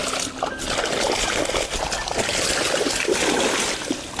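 Water splashing and sloshing in and around a mesh fishing keep net as it is lifted and stirred at the water's edge.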